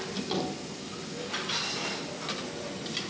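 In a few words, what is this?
wok burner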